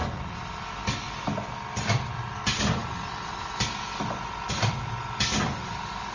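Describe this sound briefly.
Automatic liquid bag filling and packing machine running.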